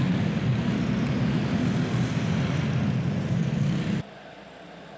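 Several clone-engine dirt karts, small single-cylinder four-strokes, running around the track after the checkered flag, blended into a steady drone inside a hall. About four seconds in the sound drops away suddenly, leaving only low room noise.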